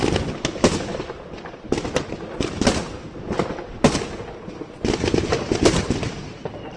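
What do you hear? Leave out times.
Aerial fireworks going off in a dense, irregular run of sharp bangs and crackles.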